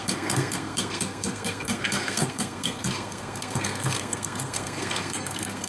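Wire whisk beating yogurt and milk in a glass bowl, its wires clicking against the glass about four to five times a second. The strokes grow fewer and fainter in the last couple of seconds.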